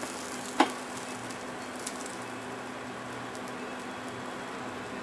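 Pita bread cooking on a hot non-stick griddle with a soft, steady sizzle over a faint low hum, while a plastic spatula presses and turns it so it puffs into a pocket. One sharp tap of the spatula on the pan about half a second in.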